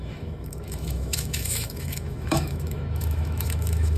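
Knife cutting a red onion held in the hand: faint cutting clicks, with one sharp click about halfway through, over a low steady hum.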